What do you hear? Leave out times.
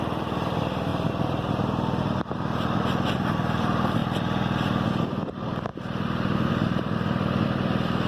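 Toro riding lawn mower's 22-horsepower Kohler 7000 series V-twin engine running steadily as the mower is driven along.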